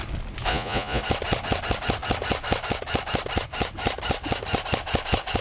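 Airsoft electric rifle (AEG) firing full-auto in a long burst: a steady motor and gearbox whine under rapid, even clacks, about eight shots a second, breaking off briefly near the end.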